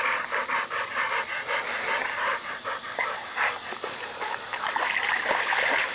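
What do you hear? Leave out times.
A black Labrador retriever splashing and sloshing through the water of a plastic kiddie pool, panting, with a steady jumble of splashes and small clicks.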